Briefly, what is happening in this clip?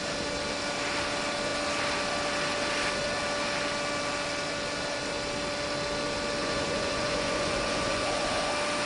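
Radio-controlled model plane's motor and propeller running at steady cruise throttle, heard from the aircraft itself: one constant-pitch whine with overtones over a loud rush of airflow on the microphone.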